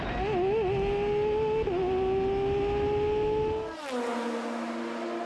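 Race car engine heard onboard a GT car under acceleration, its pitch climbing steadily with a brief dip about two seconds in. At about four seconds it gives way to prototype race cars braking past, their engine pitch dropping twice in downshifts.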